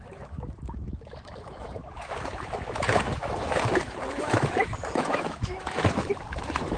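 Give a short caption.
Shallow seawater splashing as a golden retriever puppy hops through it and a person wades alongside.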